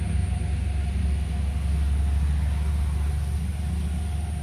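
Steady low rumble of road traffic going past, with a faint hum over it.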